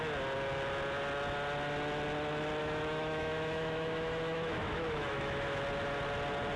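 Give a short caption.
A vehicle engine accelerating up through the gears.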